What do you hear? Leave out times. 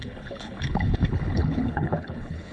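Underwater sound on a diving camera.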